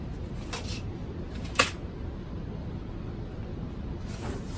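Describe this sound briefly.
Handling knocks from moving a PVC pipe and a metal straightedge on a concrete floor.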